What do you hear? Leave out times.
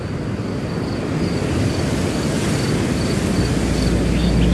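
Nature ambience fading in and growing louder.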